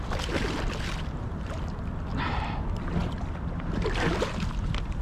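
Water splashing in several short bursts as a hooked striped bass thrashes at the surface beside a kayak, over a steady low rumble.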